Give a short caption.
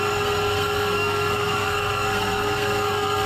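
Comec valve refacing machine running steadily while a Peugeot 205 GTI valve face is ground against its stone, a constant machine whine over a low motor hum.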